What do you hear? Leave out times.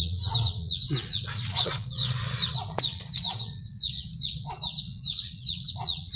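Small birds chirping in a quick, continuous series of short, falling high notes, over a steady low hum.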